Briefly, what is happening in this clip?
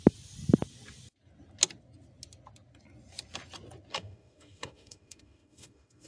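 Irregular sharp plastic clicks and knocks as the plastic cowl panel over a BMW X5 E53's cabin air filter housing is pressed back onto its clips by hand, with the rubber seal along its edge pushed down.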